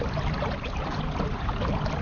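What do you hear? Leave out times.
Fishing kayak moving through calm water: a steady swish of water along the hull.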